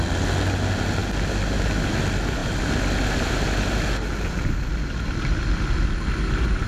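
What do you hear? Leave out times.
John Deere 7530 Premium tractor's six-cylinder diesel engine running as the tractor drives on the road. The engine note changes abruptly several times, and a faint high whine rises and falls above it.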